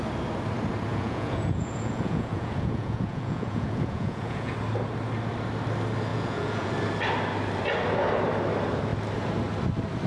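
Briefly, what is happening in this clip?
Steady low diesel drone of a demolition excavator mixed with city street traffic, with a few knocks from the machine working on the building.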